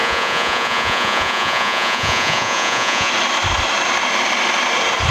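Vertical milling machine running steadily with its spindle turning an edge finder, a steady mechanical hum with a faint whine, broken by three dull thumps.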